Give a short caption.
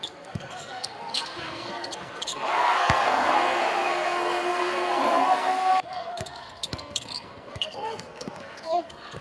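Arena basketball game sound: a ball bouncing on a hardwood court with many sharp knocks, mixed with voices from the crowd and players.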